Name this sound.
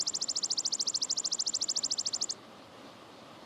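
grasshopper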